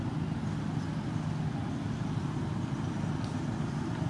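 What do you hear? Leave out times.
Steady low outdoor rumble at an even level, with a few faint ticks.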